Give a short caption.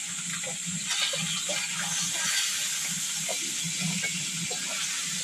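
Pieces of fish frying and sizzling in oil in a metal kadai over a wood fire, with a metal spatula clicking and scraping against the pan as they are stirred.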